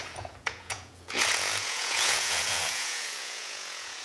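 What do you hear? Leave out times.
Power drill with a small bit boring into a bowling ball around the thumb insert, run in several bursts with short pauses, its motor speed rising and falling under load.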